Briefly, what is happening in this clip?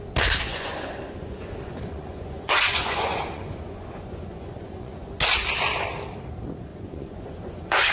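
Towed field-artillery howitzers firing blank salute rounds.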